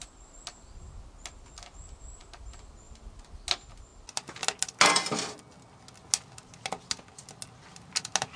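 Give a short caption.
Split firewood being loaded into a steel wood stove's firebox.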